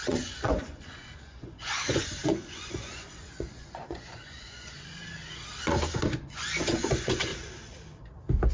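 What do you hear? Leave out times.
Losi Micro-B micro RC buggy's small electric motor whining in bursts as it accelerates and slides across wet wooden deck boards, broken by repeated sharp knocks and clatters as the car hits and tumbles.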